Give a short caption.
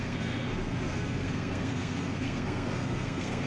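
Massey Ferguson 8280 Xtra tractor's diesel engine running steadily under load, heard from inside the cab while it pulls a seedbed cultivator across the field.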